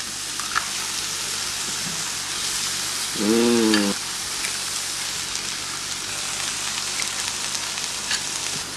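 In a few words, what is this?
frying food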